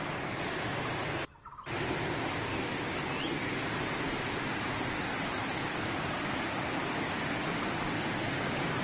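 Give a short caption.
Loud, steady rush of a waterfall and the rocky stream below it in heavy rainy-season flow.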